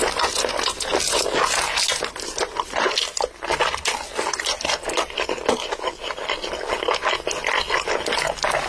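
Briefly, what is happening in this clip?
Close-up eating sounds: chewing and smacking of spicy curry, chicken and biryani rice eaten by hand, with fingers squishing the saucy rice. Many quick wet clicks.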